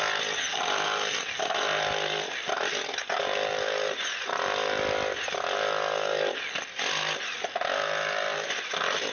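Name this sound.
chipping hammer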